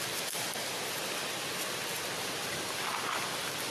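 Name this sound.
dry leaves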